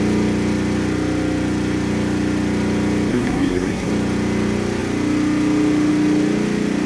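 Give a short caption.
Microwave oven running with a steady hum.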